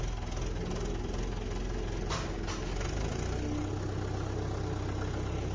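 Old Hindustan 80 tractor's diesel engine running steadily as the tractor pulls away, its low rumble growing stronger a little after three seconds in. Two short clicks sound about two and a half seconds in.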